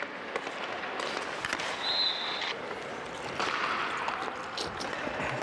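Ice hockey practice on a rink: skate blades scraping the ice and sticks and pucks clacking in scattered sharp clicks, over a steady hiss. Two brief steady high tones sound, about two seconds in and near the end.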